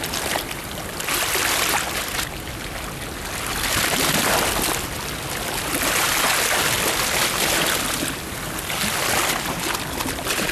Sound of the waves
Zoom H6 MS mic